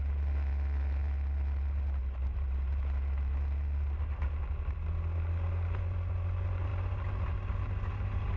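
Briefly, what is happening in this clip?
Briggs & Stratton LO206 single-cylinder four-stroke kart engine running hard on track, heard close up from the kart.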